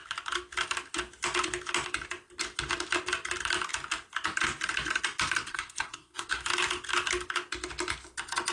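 Typing on an SPC Gear GK630K mechanical keyboard with tactile Kailh Brown switches: a fast, steady run of key clicks broken by a few short pauses.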